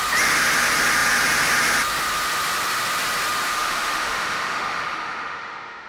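Loud wash of harsh, static-like noise from many overlaid screamer-video soundtracks, with a steady high whine running underneath. A brighter, shriller layer drops out about two seconds in, and the whole mix fades away near the end.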